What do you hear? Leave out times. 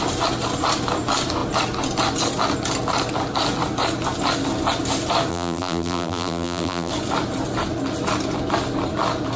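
Hand-turned salt and pepper grinders cracking pink salt and black pepper: a steady, even run of quick clicks as the mill heads are twisted back and forth.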